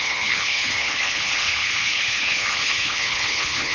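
Handheld rotary tyre buffer running steadily against the inner liner of a tubeless tyre, a continuous hissing grind as the area around the puncture is roughened for a mushroom plug repair.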